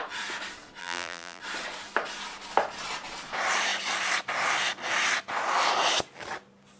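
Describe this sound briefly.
A wooden knife handle being rubbed by hand with a cloth pad in repeated back-and-forth strokes.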